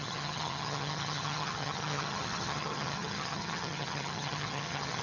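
Vintage Massey Ferguson tractor's engine running steadily under load as it pulls a plough.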